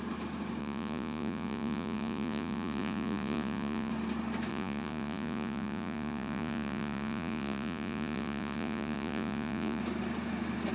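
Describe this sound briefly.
Old Caterpillar No. 12 motor grader's diesel engine running steadily under load, growing gradually louder as the machine approaches.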